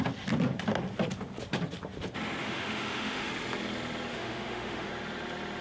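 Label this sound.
car engine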